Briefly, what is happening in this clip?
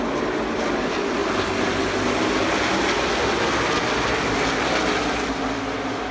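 A pack of NASCAR Cup Series stock cars with V8 engines passing in a tight field, a dense, loud engine noise.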